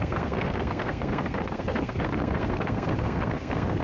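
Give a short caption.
Wind rushing over the microphone at the open window of a moving passenger train, with the train's steady running rumble underneath.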